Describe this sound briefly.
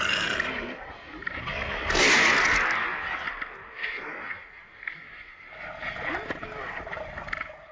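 Close-range commotion as a wild boar charges.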